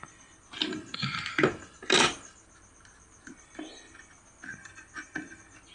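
Clicks and knocks of a mains plug and cable being handled and pushed into a socket, the loudest a single sharp click about two seconds in, followed by a few light ticks.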